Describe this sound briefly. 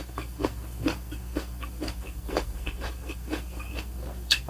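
Close-miked mukbang eating: wet, crisp chewing and crunching of kimchi and noodles, with many short sharp crunches throughout.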